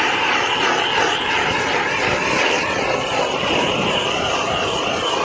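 Hand-held gas torch burning, a steady rushing noise with a slight waver, as its flame is played over a heat-shrink sleeve to shrink it down onto a medium-voltage cable joint.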